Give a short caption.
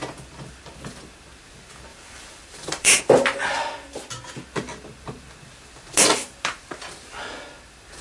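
Pliers working stiff leg wires.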